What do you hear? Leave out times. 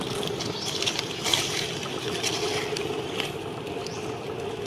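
Dry leaf litter and foliage rustling and crackling in scattered bursts as long-tailed macaques, a mother and her infant, shift about on the ground.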